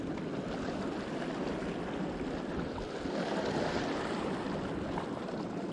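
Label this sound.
wind and surf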